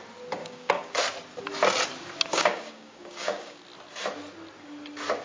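A kitchen knife chopping and scraping diced shallots on a plastic cutting board, in short, irregular strokes that come further apart toward the end.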